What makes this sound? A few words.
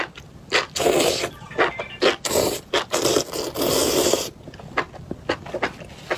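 slurping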